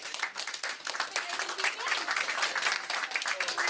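A small group of people applauding: a dense patter of hand claps throughout, with voices mixed in.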